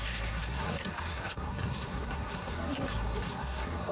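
Footsteps on pavement, heard as a few sharp clicks, over a steady low rumble of wind on the phone's microphone, with faint voices.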